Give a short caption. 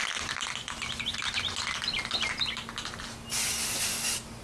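Aerosol spray-paint can being shaken.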